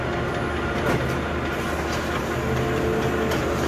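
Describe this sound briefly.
Office multifunction colour copier running a print job: a steady mechanical hum with a few faint clicks.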